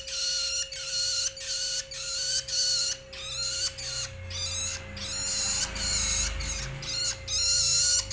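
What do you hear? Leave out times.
Juvenile long-tailed shrike giving repeated begging calls, gaping with wings fluttering.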